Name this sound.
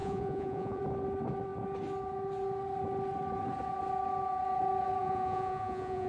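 train horn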